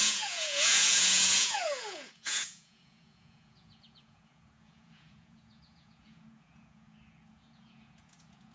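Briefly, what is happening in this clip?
Air-powered hand tool, most likely a pneumatic die grinder, sharpening a baler twine knife.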